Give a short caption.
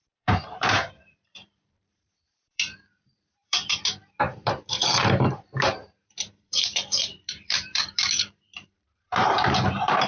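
Plastic toy fruit and vegetable pieces being handled: short clusters of clicks, knocks and rattling clatter as they are picked up, knocked together and set down on a wooden toy cutting board, with silent gaps between the bursts.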